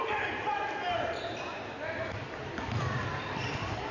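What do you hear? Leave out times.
Basketball dribbled on a hardwood gym floor, with sneakers squeaking and voices from players and crowd echoing in a large gym.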